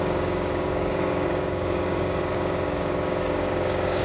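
Central Pneumatic (Harbor Freight) air die grinder with a rotary rasp running steadily while it enlarges a hole in a steel bracket.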